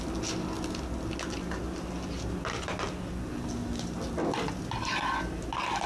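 Spoon stirring a glue-and-bead slime mixture in a clear bowl, scraping and clinking against the bowl in repeated strokes that start about halfway through, after a couple of light clicks.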